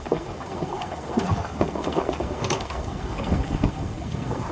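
Sea sloshing against a small boat's hull, with scattered light clicks and knocks.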